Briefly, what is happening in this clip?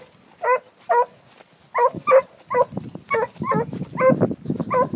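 Porcelaine scent hounds giving tongue while working a wild boar's trail.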